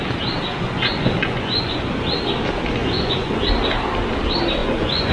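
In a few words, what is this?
bird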